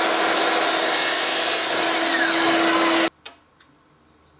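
Electric power saw running: a loud, steady noise with a constant hum that cuts off suddenly about three seconds in, followed by two light clicks.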